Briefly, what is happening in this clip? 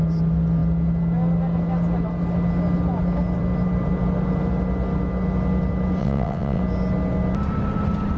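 Airliner cabin noise while taxiing: a loud, steady engine hum that rises slowly in pitch, with thin steady whines above it and faint voices in the cabin.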